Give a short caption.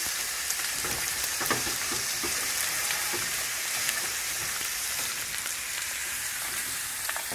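Bacon strips frying in a pan: a steady sizzling hiss with scattered crackles and pops.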